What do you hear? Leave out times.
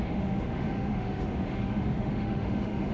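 Cabin noise inside a Boeing 777-300ER climbing after takeoff: the steady sound of its GE90 engines and the airflow over the fuselage, with a constant thin whine over it.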